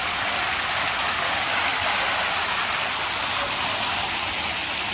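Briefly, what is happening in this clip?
Fountain jets splashing into their basin.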